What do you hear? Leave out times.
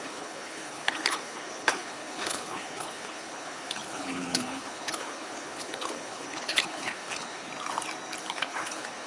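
A person chewing raw sea bass sashimi, with scattered small clicks and taps throughout.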